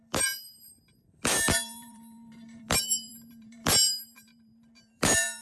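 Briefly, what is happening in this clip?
Bullets striking steel shooting targets, a silhouette plate and a round gong: about fifteen sharp metallic hits at uneven intervals, each ringing briefly.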